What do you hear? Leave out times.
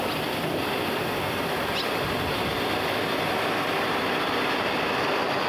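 Steady rushing outdoor noise with no clear single source.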